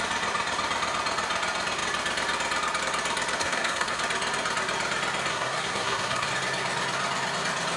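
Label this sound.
motorcycle engine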